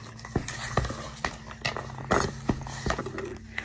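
Irregular light clicks and knocks, about a dozen, the loudest just past halfway, over a steady low hum.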